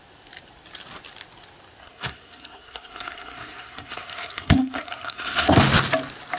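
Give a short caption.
Tarp rustling and crinkling as it is pulled down from its shelter frame.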